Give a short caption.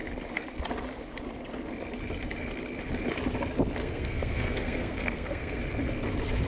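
Mountain bike riding a dirt singletrack: wind rumbling on the microphone and tyre noise, with a faint steady buzz that comes and goes and a couple of sharp knocks from the bike hitting bumps.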